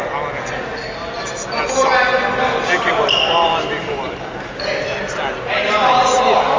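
Basketball being dribbled on a hardwood gym floor amid the voices of players and spectators, all echoing in a large gymnasium.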